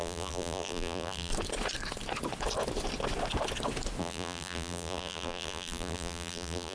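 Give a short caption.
Close-miked ASMR eating sounds: a person chewing mutton curry with rice, a dense, irregular run of short clicks and smacks with no let-up.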